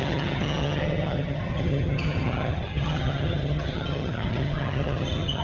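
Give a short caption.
Busy badminton hall: shuttlecocks struck by rackets in sharp clicks across several courts, short high sneaker squeaks on the court floor, and a steady hubbub of players' voices echoing in the large gym.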